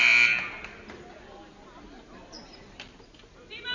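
Gym scoreboard horn sounding once, briefly, for about half a second: the signal that a timeout is over.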